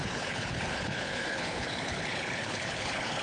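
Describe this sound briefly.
Outdoor noise of a vehicle engine running steadily.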